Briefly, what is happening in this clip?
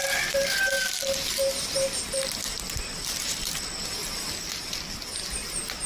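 Birds calling, among them fowl.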